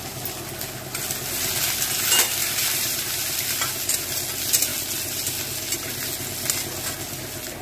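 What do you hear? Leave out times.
Chopped garlic and dried red chillies sizzling steadily in hot mustard oil in a kadai, the tempering for fried greens. A steel spoon stirs them, with a few clinks against the pan.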